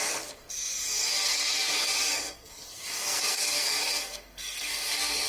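A 1/8-inch parting tool cutting into a mesquite goblet spinning on a wood lathe, parting it off at the base: a hissing, rasping cut in four strokes with short breaks between them.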